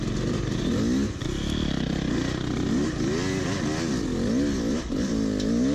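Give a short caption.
Yamaha YZ dirt bike engine being ridden hard on a rough trail, its revs rising and falling again and again with quick throttle changes.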